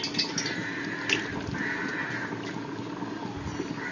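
Raw chicken pieces and masala sizzling faintly in a pot on low heat, with a few light metal clicks from a slotted spoon near the start and about a second in.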